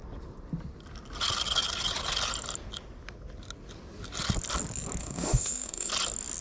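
Spinning fishing reel being cranked, its gears whirring in two spells: a short one about a second in and a longer one from about four seconds in, with a few knocks of rod handling.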